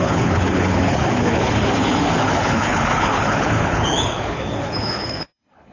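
Daewoo BV115 coach's diesel engine running and tyres on the road as the bus passes and pulls away, mixed with street traffic; a few brief high chirps about four seconds in. The sound cuts off abruptly near the end and then fades back in.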